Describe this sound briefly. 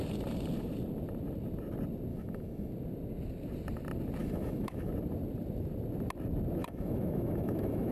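ATV riding over a snow-covered forest track: a steady low rumble of the machine and wind on the microphone.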